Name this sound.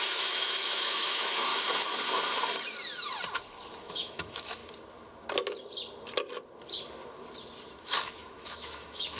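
pressure washer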